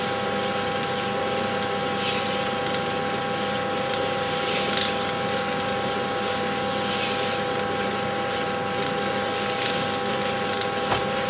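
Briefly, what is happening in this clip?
Steady whirring hum and hiss from a running machine, holding several tones, with a few faint clicks.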